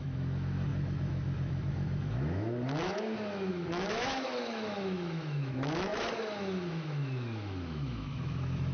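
BMW N54 3.0-litre inline-six, converted to an ON3 single turbo, idling and being blipped three times in quick succession. Each rev peak carries a short, loud burst of rushing noise before the engine drops back to a steady idle. It is running on a stage 2 twin-turbo tune for a first start to build boost pressure and check for leaks.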